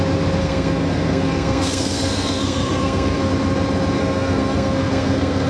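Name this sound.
passenger train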